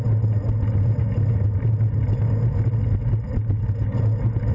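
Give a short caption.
Loud, steady wind and road rumble on a handlebar-mounted GoPro Hero 2's microphone as a bicycle rolls over city streets, with a busy rattle of small jolts from the road surface.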